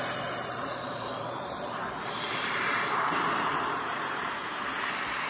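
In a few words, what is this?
vacuum cleaner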